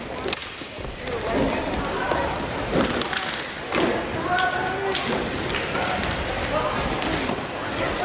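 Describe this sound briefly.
Voices shouting and calling during an inline hockey game, with sharp clacks of sticks and puck scattered throughout.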